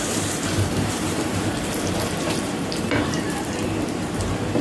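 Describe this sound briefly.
Vegetable omelette sizzling in plenty of hot oil in a flat frying pan, a steady frying sizzle. A wooden spatula knocks and scrapes against the pan a few times.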